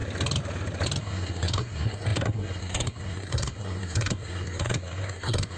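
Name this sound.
tractor engine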